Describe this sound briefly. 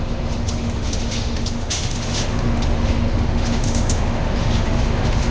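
Handling noise of a smoked beef shank over aluminium foil.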